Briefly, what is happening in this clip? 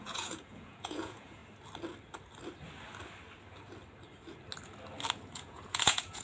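Large crispy kerupuk cracker being bitten and chewed close to the microphone.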